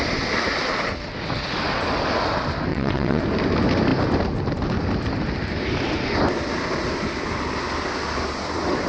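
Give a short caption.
Wind rushing over the camera's microphone during a fast run down a groomed ski slope, mixed with the scrape of edges turning on spring snow; the noise swells and eases with each turn.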